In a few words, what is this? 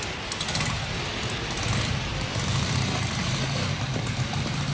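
truck engine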